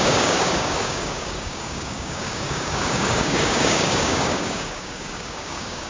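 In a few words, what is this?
ocean waves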